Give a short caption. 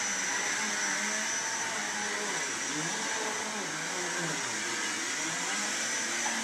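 Upright vacuum cleaner running steadily on carpet, its motor noise topped by a constant high whine.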